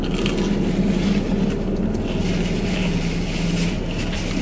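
Steady low hum of a car running while parked, heard inside the cabin, with light chewing sounds over it.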